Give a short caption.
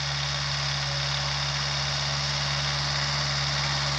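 VST Shakti MT 270 compact tractor's diesel engine running steadily, growing gradually louder as the tractor comes closer.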